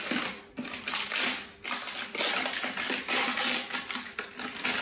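Silver foil-like wrapping around a rocket motor's phenolic liner crinkling and rustling as it is handled, in a run of irregular rustles.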